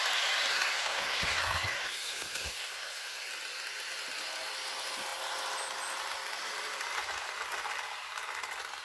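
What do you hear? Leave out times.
HO scale Kato EMD GP35 model locomotive and its freight cars running on Bachmann track: a steady whirr of the motor and wheels with small scattered clicks.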